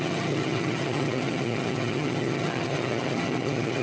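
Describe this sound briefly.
Steady low hum of a running machine or ventilation in a small room.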